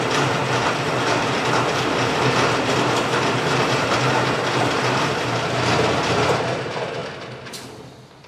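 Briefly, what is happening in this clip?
Logan 11-inch metal lathe running with a steady mechanical rattle.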